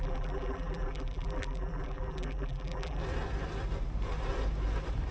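Rear wheel and tyre of a BMW F15 X5 rolling slowly over asphalt, heard close beside the wheel: steady road noise under a heavy low rumble. This is the rear-wheel sound in which the owner is hunting a soft grinding that several brake and hub repairs have not cured.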